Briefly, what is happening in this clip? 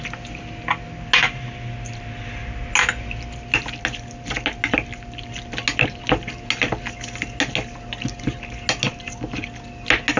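Wooden spatula stirring chunks of raw chicken in soy-sauce marinade in a stainless steel bowl: wet squelching and sloshing, with irregular clicks and knocks as the spatula hits the metal bowl.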